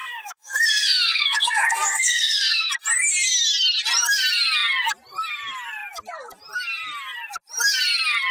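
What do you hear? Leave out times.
A high-pitched character voice saying 'No', run through pitch and vocoder effects and repeated over and over. Each 'no' slides steeply down in pitch.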